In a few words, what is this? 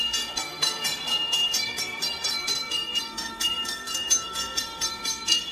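crossing bell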